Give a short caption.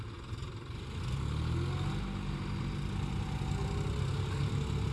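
Diesel tractor engines running at idle.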